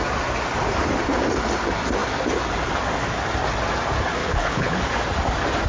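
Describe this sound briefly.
Steady rain falling, with a few short sharp clicks of a spoon against a bowl on top.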